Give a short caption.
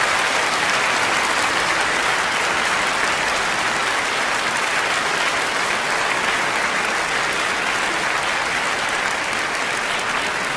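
Audience applauding.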